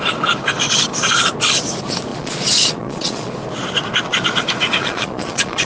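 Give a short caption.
Black felt-tip marker drawn over corrugated cardboard in many short, scratchy strokes with brief pauses between them.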